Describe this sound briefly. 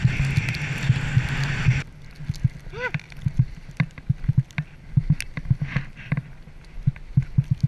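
Skis running through deep powder snow, heard through a helmet-mounted camera: a steady rush of snow and wind with frequent thumps and knocks as the skis turn and hit bumps.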